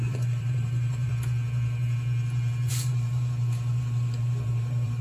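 Steady low hum, with a single light click about three seconds in.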